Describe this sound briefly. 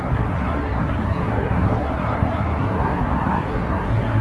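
Steady low outdoor background rumble, with a few faint, short high chirps now and then.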